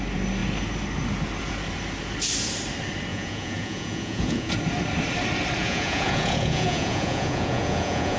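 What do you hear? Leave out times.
Steady road-traffic noise.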